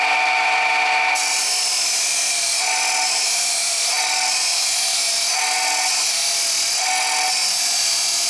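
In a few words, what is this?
cut-off saw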